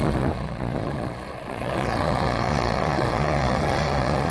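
Agusta A109 twin-turbine helicopter running on the ground with its main rotor turning, a steady low drone with turbine whine that grows a little louder about two seconds in.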